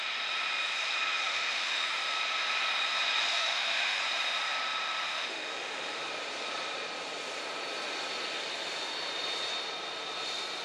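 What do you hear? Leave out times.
Jet noise from RAAF F-35A Lightning II fighters, each running on a single F135 turbofan.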